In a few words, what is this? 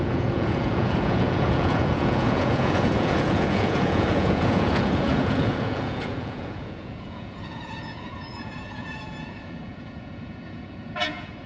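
diesel locomotive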